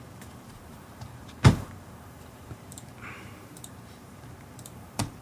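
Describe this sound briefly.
Four isolated sharp clicks over faint room tone.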